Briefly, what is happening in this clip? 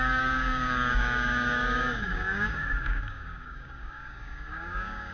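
Snowmobile engine running under varying throttle, its pitch rising and falling over and over as the rider eases on and off.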